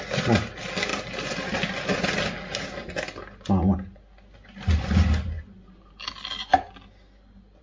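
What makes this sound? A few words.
chewing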